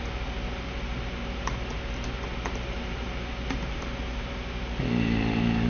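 Typing on a computer keyboard: a handful of faint, scattered keystrokes with pauses between them. Near the end there is a short low hum, about a second long.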